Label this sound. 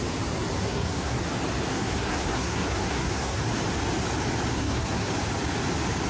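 waterfall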